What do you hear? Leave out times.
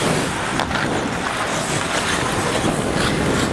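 Ice hockey skates carving and scraping across the ice while skating, heard from a body-worn camera, with wind rushing over its microphone.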